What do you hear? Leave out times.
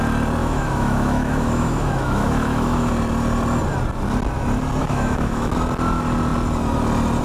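CFMoto 625 ATV's single-cylinder four-stroke engine running under way through snow, its note stepping up and down with the throttle.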